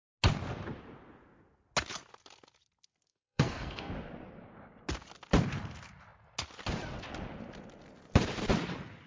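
Gunshots: about eight sharp cracks, irregularly spaced a second or two apart, each ringing out in a long echoing tail that fades before the next.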